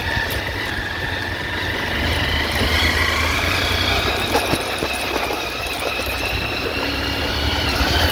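Motorcycle engine running as it rides slowly along a rough dirt track, with a steady low rumble throughout.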